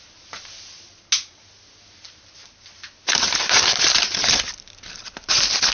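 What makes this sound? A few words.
plastic bag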